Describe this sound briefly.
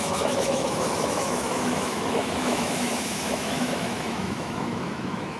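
Renfe regional passenger train running through at speed: a loud rush of wheels on rail with some clickety-clack, with a tone that drops in pitch as it goes by.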